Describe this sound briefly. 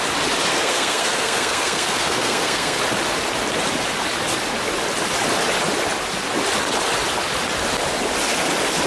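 Small river waves lapping on a gravelly shore, washing in one after another.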